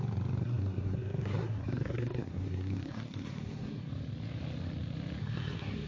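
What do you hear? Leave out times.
Trail motorcycles (dirt bikes) riding past one after another on a muddy track, their engines running steadily and revving, the pitch rising and falling with the throttle.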